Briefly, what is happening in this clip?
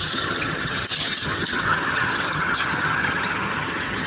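Dry twigs and leaf litter rustling and snapping as a person moves through dry scrub, with a few sharp clicks.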